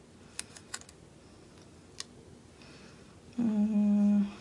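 A few light, separate clicks and taps from sticker sheets and paper being handled, then about three and a half seconds in a short, steady hummed "mm" of a woman's voice, the loudest sound here.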